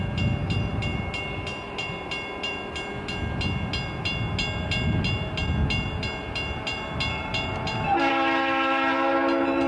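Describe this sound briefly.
Burlington Northern freight train's diesel locomotives approaching with a rhythmic rumble.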